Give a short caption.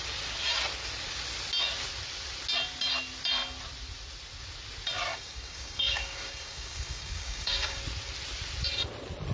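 Marinated chicken pieces and onion sizzling in oil on a large tawa griddle while a spatula stirs them.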